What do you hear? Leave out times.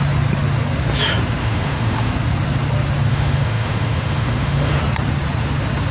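Night crickets chirping in a steady high trill, over a low steady hum.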